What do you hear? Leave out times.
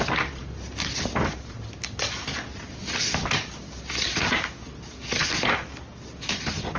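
Paper sounds at a desk: a few sharp taps and clicks.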